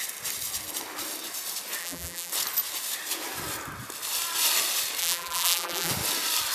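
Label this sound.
dry leaves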